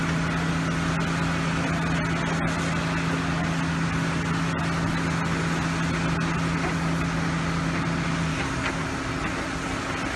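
Vehicle engines idling: a steady low hum over constant outdoor noise, with the deeper hum dropping out about eight and a half seconds in.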